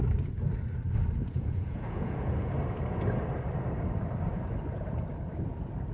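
A Nissan Leaf electric car wading slowly through a flooded ford, heard from inside the cabin: a steady low rumble of the tyres in the water, with a rushing wash of water against the car that fills out about one and a half seconds in. There is no engine note.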